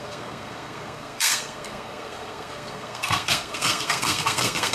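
Hard plastic clicks and snaps from an Akedo Battle Giants toy and its handheld battle controller. One sharp snap comes about one and a half seconds in, then a run of quick, uneven clicks near the end as the controller is worked and the warrior's fists move.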